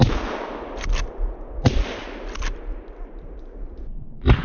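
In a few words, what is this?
rifle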